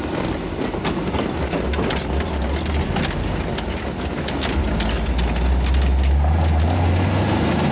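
Swapped-in LS1 V8 engine of a Jeep CJ, running as the Jeep is driven along. The engine note grows louder and higher over the last few seconds as it picks up speed.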